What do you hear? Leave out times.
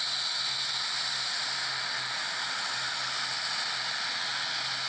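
ATR 72-600 turboprop's Pratt & Whitney PW127 engines and propellers running as the aircraft taxis close by.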